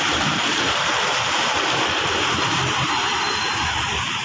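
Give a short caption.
A road vehicle passing on a wet street.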